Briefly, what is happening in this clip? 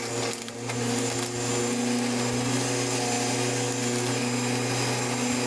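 Bosch Rotak 32 electric rotary lawnmower running steadily while cutting grass and weeds, its motor and blade giving a constant whining hum, with a few brief dips in level.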